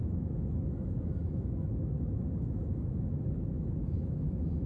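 Steady cabin roar of a jet airliner climbing shortly after takeoff: engines at climb power and rushing air, heard from inside the cabin as a low, even rumble with a faint steady hum above it.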